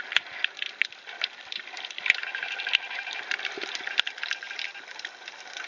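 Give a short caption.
Underwater ambience: a steady wash of water noise with frequent sharp clicks and crackles at irregular intervals.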